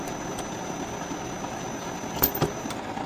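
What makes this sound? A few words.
drill press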